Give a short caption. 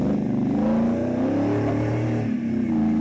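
Pickup truck engine revving hard again and again while the truck spins donuts in mud, its pitch rising and falling with each push of the throttle.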